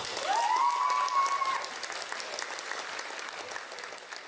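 Audience applauding, the clapping starting abruptly and slowly dying away. Near the start one voice in the audience gives a rising whoop, held for about a second.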